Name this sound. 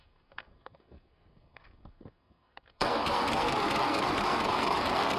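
rifle gunfire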